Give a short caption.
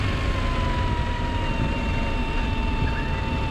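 RC4WD Desert Runner 1/10 scale RC truck running.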